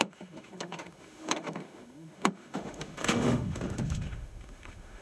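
Plastic latches of a Milwaukee M18 Fuel tool case snapping, three sharp clicks about a second apart, followed by a louder rustling handling noise about three seconds in that fades away.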